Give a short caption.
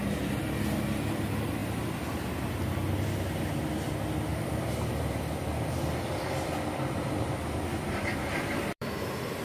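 Diesel bus engines running steadily as buses take a hairpin bend, with tyre and road noise.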